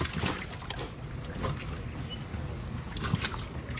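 Water splashing in a plastic weigh-in tub as gloved hands grab bass in it, in several short, irregular splashes.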